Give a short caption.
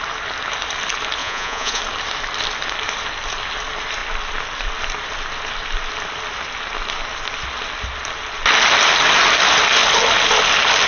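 Spaghetti and sliced garlic bubbling in water and olive oil in a frying pan, a steady hiss.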